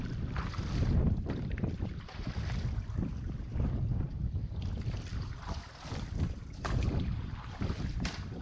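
Wind buffeting the microphone in an uneven low rumble, over water sloshing and splashing around a rubber dinghy's hull.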